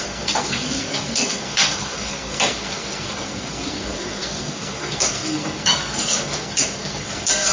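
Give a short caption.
Metal spatula scraping and clinking against a metal kadai as onions are stirred and fried in hot oil, with a steady sizzle underneath.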